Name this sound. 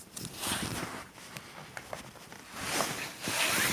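rustling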